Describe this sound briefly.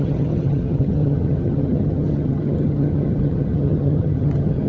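Mark VII ChoiceWash XT rollover car wash working over the car, heard from inside the cabin.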